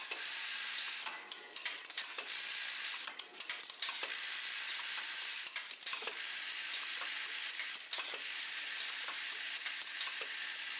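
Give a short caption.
MagiCutter automated coupon-cutting, hot-stamping machine running.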